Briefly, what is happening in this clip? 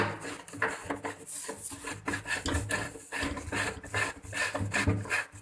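Plastic flush pipe being twisted and tightened by hand onto the outlet coupling under a toilet cistern: irregular rubbing and scraping of plastic on plastic.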